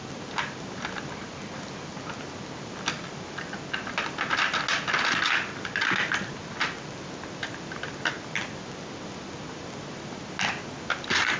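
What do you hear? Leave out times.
Hard plastic shape-sorter pieces clicking and clattering against a plastic shape-sorter cube.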